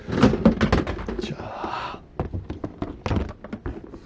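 Clear plastic storage box pulled out from a chrome wire shelf: a run of knocks and clatters of plastic against the metal rack, with a scraping slide about halfway through.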